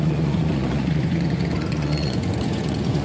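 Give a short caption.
A column of large cruiser and touring motorcycles riding past slowly one after another, their engines running at low revs. The sound holds steady, with slight swells as bikes pass close.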